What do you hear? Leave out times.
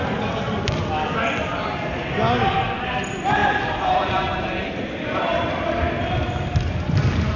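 Futsal ball being kicked and bouncing on a hardwood sports-hall floor in a large hall, with repeated short thuds throughout. Indistinct voices of players calling out run through it.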